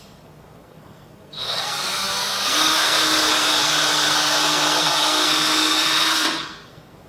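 Power drill working into the wooden back of an Adirondack chair: the motor starts about a second in, picks up to a steady, louder full speed about a second later, runs for about four seconds and stops.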